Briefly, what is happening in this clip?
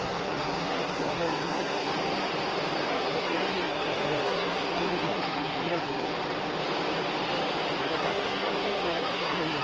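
Waste segregation machine running.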